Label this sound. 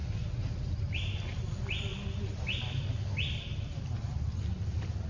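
bird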